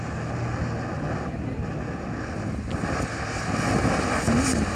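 Flame of Thrones fountain firework spraying sparks with a steady rushing hiss. It grows louder about three seconds in as the fountain throws out bigger bursts, with a sharp crack near the end.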